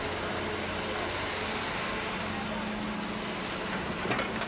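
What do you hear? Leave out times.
Hitachi hydraulic excavator's diesel engine running steadily under load as it swings and loads.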